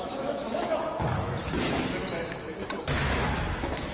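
Echoing voices of players calling out in a large sports hall, with a football thudding on the hard indoor floor. About three seconds in comes a sudden loud impact.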